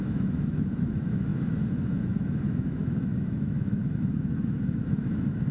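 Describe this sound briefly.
Motor scooter engines idling in stopped traffic: a steady low hum.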